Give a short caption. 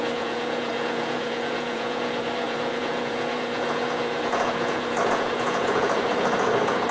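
Milling machine running a gear cutter through a spur gear, a steady hum.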